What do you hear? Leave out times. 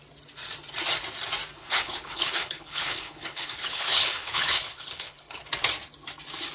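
Dishwashing at a kitchen sink: the tap runs, and dishes and cutlery clink and knock against the sink.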